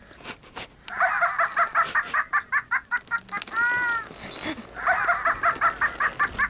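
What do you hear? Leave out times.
A phone ringtone of comic clucking, chicken-like notes.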